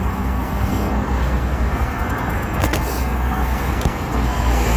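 A car approaching on the road, its tyre and engine noise rising toward the end, over a steady low wind rumble on the microphone. A couple of sharp clicks sound about three and four seconds in.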